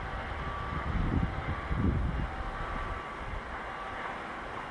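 Wind buffeting the microphone in gusts, strongest about a second and two seconds in and easing after that, over a faint steady hum with a thin high tone that comes and goes.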